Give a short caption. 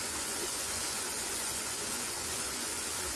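Steady, even rushing noise with no separate events, constant in level throughout.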